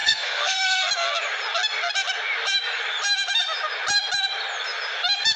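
A flock of white domestic geese honking, with many short calls overlapping and repeating.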